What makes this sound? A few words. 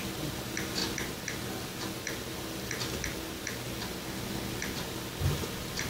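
phone typing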